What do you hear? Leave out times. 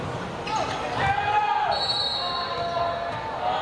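Volleyball players and spectators shouting and calling across the hall, with a few sharp knocks and shoe squeaks on the court.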